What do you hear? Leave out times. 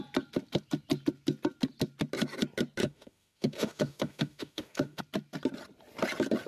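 Hand-held wire masher pounding soft fruit pulp in a large aluminium pot.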